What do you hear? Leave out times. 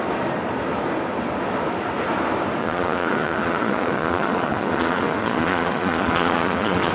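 Loaded tank cars of a freight train rolling past at close range: a steady rumble of steel wheels on rail, with irregular clicks from the wheels going over the track.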